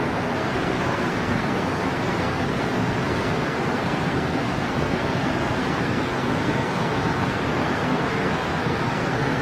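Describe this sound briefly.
Montreal Metro MR-73 rubber-tyred subway train running along an underground station platform.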